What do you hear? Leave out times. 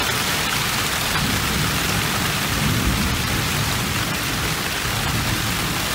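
Steady rain falling during a storm.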